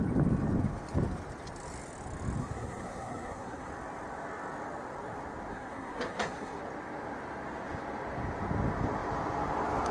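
JR West 207 series electric commuter train moving slowly into a depot track, a steady rolling noise of train and rails. Two sharp clicks stand out, about a second in and about six seconds in, and the noise grows a little louder near the end.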